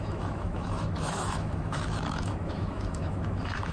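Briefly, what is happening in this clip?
Handling of a Bellroy leather zip-around wallet and its packaging.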